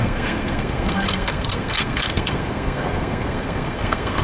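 A few light clicks and small rattles from hands handling small gear, clustered between about one and two and a half seconds in, over a quiet steady background.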